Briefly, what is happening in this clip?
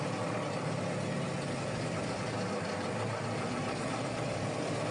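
Truck engine running, heard from inside the cab as the truck gathers speed on a wet road.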